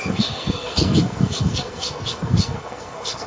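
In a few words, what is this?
bird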